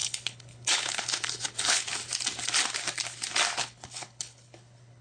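Wrapper of a baseball card pack being torn open and crinkled. A dense run of crackling starts about a second in and dies down after about four seconds, leaving quieter handling.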